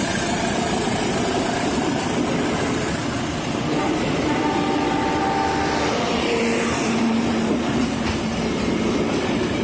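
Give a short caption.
A diesel-electric locomotive hauling a passenger train passes close by, the engine and wheels making a loud, steady rumble as the carriages run past.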